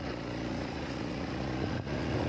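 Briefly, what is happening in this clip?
Four-stroke motorcycle engine running while the bike is ridden, with wind and road noise.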